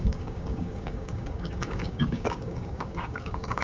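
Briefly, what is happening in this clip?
A corgi chewing and crunching raw food, with irregular sharp crunches and clicks of teeth and tongue against a ceramic plate.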